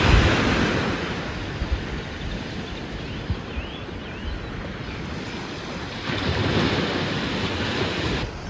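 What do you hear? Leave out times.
Small waves breaking and washing up a sandy beach.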